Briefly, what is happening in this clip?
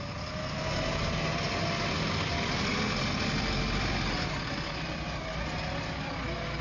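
JCB 3DX backhoe loader's diesel engine running steadily as the machine drives along.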